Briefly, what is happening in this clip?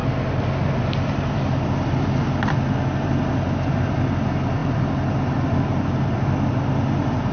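Pickup truck engine running steadily as the truck rolls slowly, heard from inside the cab. A few light clicks come through.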